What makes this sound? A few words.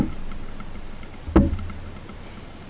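tableware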